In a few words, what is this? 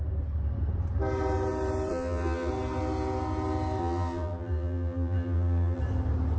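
train horn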